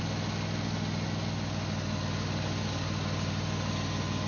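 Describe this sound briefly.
Simplicity lawn tractor engine running at a steady speed as the tractor drives slowly over snowy, muddy ground towing a trailer loaded with wood.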